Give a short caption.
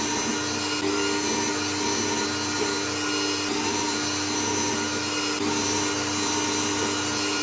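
Bosch bench drill press motor running steadily as a split-point bit drills holes in an acrylic glass sheet.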